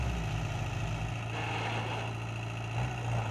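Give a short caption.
Diesel engines of a dump truck and a small Komatsu D20P crawler bulldozer running steadily.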